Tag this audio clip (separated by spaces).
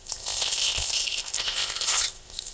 Foley Gross Slosh Squish Wet